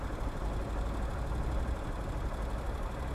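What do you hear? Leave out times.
A Honda NXR 160 Bros single-cylinder motorcycle engine idling steadily while the bike waits at a junction, with surrounding city traffic running.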